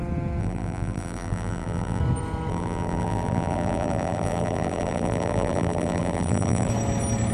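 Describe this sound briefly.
A fire engine's diesel engine draws near and slows, its note falling steadily.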